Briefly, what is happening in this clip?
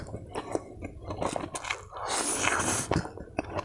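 Noodles being slurped and chewed.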